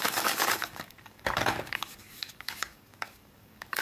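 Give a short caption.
Kinder Joy egg being opened by hand: crinkly tearing of its foil seal and wrapping.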